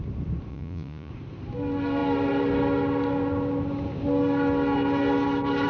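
Diesel locomotive air horn sounding a long blast about one and a half seconds in, breaking off briefly and starting again in a second long blast, over the low rumble of the approaching train.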